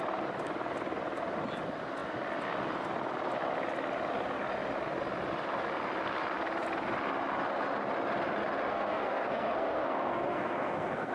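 Small helicopter flying past low overhead, its rotor and engine noise swelling to a peak about nine seconds in and then fading as it moves off.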